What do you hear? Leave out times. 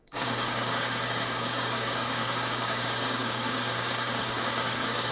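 Eureka Zenith 65E espresso grinder's motor and 65 mm flat steel burrs grinding a dose of coffee beans into a portafilter.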